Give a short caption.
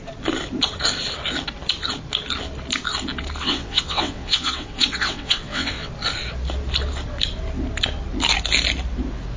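Close-miked mouth sounds of someone biting into and chewing raw cucumber.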